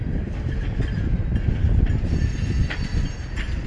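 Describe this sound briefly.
CSX freight train's cars rolling steadily past: a continuous low rumble with the clicking of wheels over rail joints.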